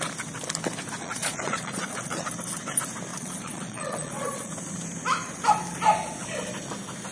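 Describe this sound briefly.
Dogs giving short whines now and then, while steps and paws scuff on dry gravelly ground.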